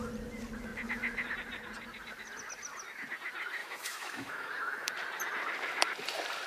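Waterfowl calling in runs of quick repeated notes, with short high chirps from small birds and a sharp click about six seconds in.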